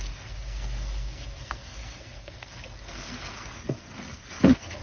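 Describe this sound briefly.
Tap water running into a basin while small octopuses are rinsed and rubbed by hand, splashing and sloshing.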